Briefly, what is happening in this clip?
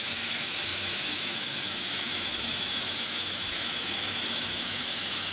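TIG welding arc hissing steadily, with a thin, steady high whine over it.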